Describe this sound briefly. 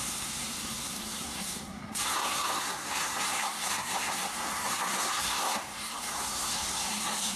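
CNC plasma cutter's torch cutting steel plate: a loud, steady hissing rush from the plasma arc.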